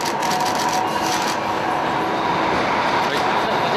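Busy background murmur of distant voices and a steady hum, with a quick run of sharp clicks in the first second and a half.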